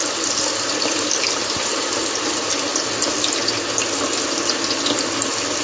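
Strips of spice-marinated veal frying in a deep pan of hot oil as fresh strips are lowered in: a steady sizzle with scattered small crackles and pops.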